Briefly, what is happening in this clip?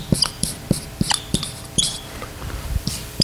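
Dry-erase marker writing on a whiteboard: irregular taps and short high squeaks as letters are drawn stroke by stroke.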